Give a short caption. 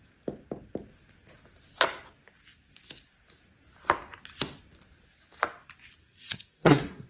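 Tarot cards being shuffled by hand.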